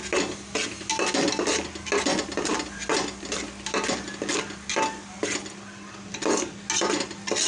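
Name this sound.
spatula stirring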